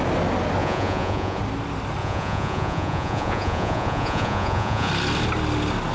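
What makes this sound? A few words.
forklift engine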